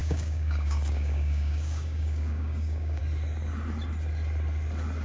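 A steady low hum with a light hiss over it, and a couple of faint knocks, one under half a second in and one near the end.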